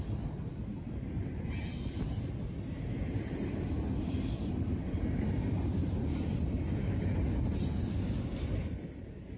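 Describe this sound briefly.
CSX double-stack intermodal freight train's container well cars rolling past: a steady rumble of steel wheels on rail, with brief high wheel squeals.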